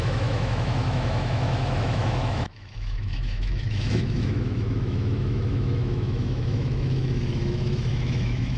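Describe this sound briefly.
Carbureted V8 of a 1978 farm truck running at a steady idle.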